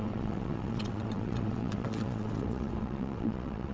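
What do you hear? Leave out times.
Vehicle engine idling with a steady low hum, heard from inside the cab of the stopped vehicle.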